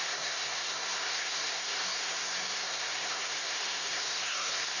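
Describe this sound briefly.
Tap water running steadily from a bathroom sink faucet into the basin as a kitten is rinsed under the stream, with a few brief faint knocks and splashes.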